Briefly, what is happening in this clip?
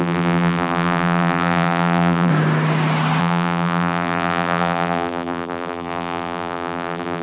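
Cars passing on a highway one after another, the tyre and engine noise swelling and fading with each pass.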